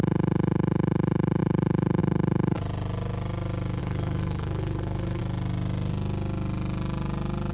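A steady, low buzzing hum at one constant pitch. About two and a half seconds in, it cuts abruptly to a quieter, wavering hum.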